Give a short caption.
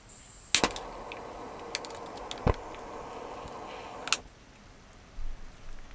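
A gas lighter clicking and hissing while it lights the fuel tablet in a small folding pocket stove: sharp clicks.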